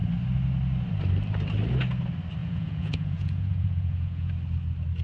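Jeep Wrangler engine running at low revs as it crawls over boulders, its pitch wavering briefly a second or two in. A couple of sharp clicks come in the middle and near the end.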